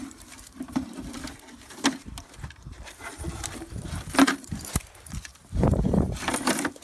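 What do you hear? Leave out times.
Water dripping and splashing in a well as a rusty metal bucket is hauled up on a magnet-fishing rope, with scattered knocks and scrapes of the bucket and rope being handled.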